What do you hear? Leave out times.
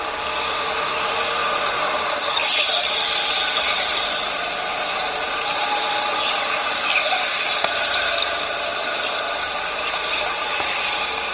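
Onboard sound of a racing kart being driven hard round a track. Its motor and drivetrain run with a rattling mechanical noise that rises and falls in pitch through the corners, with a couple of short knocks.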